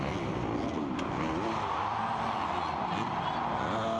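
Supercross dirt bike engine revving up and down as the rider races through the track, heard close from an onboard camera with a steady rush of noise behind it.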